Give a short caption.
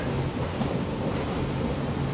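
Long station escalator running, a steady mechanical hum with faint clattering from the moving steps.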